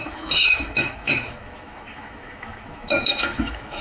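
Metal knife and fork clinking and scraping against a plate as food is cut and picked up: a few sharp clinks in the first second and a half, a short lull, then a quicker run of clinks near the end.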